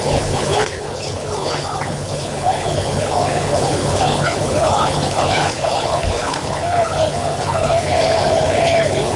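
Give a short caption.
Indistinct chatter of spectators' voices at a baseball game, over a steady hiss.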